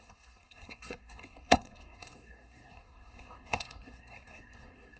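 Oil filler cap on a JCB 3DX backhoe's engine being fitted back on and pressed shut by hand. A few small clicks, the two sharpest about two seconds apart.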